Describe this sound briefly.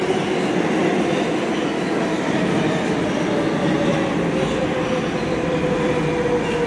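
New York City subway trains on the move. A train pulls out with its motor whine rising in pitch and its wheels rumbling and clacking over the rail joints.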